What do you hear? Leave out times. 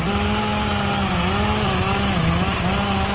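A chainsaw running, its pitch repeatedly dipping and rising. A Mahindra Arjun tractor's diesel engine runs steadily underneath.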